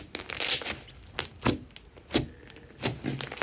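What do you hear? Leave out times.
Clear glitter slime mixed with small beads being squeezed, pressed and stretched by hand: sticky crackling and popping clicks.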